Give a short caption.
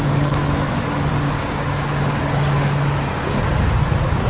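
Steady outdoor rush of wind and river water.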